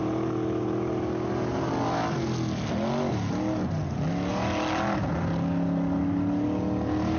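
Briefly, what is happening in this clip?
Dirt-track stock cars running practice laps, their engines rising and falling in pitch as they come off and on the throttle through the turns.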